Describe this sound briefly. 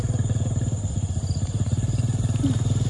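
A motorcycle engine running steadily with a rapid, even pulse.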